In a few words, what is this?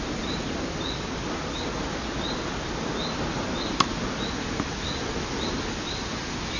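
tennis racket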